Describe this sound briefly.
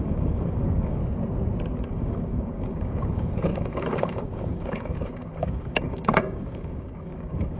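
Fat bike ridden over a rough, stony dirt track, heard from a camera mounted on the bike.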